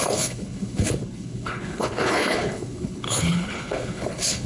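Trading card packs being handled and slid about on a tabletop: soft foil-wrapper rustling with a few small taps, swelling briefly about halfway through.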